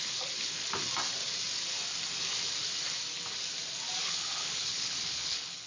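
Julienned vegetables sizzling in hot oil in a granite-coated nonstick wok as they are stir-fried with spices and tossed with a spatula, with a couple of clicks of the spatula against the pan about a second in. Near the end the stirring stops and the sizzle gets quieter.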